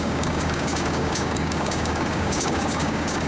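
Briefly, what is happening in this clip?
Ford L9000 plow truck's diesel engine running steadily under load, heard from inside the cab, over a continuous rush of snow being pushed and thrown off the plow and wing.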